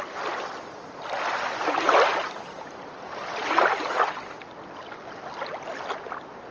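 Water washing and sloshing in four swells, about two seconds apart.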